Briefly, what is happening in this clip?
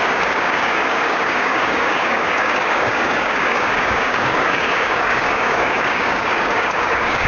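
Audience applauding, a steady even clapping from a large seated crowd.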